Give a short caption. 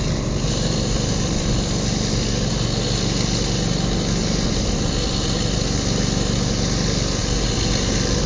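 Pressure washer's gasoline engine running steadily under load, a constant engine hum over the hiss of the spray, without let-up.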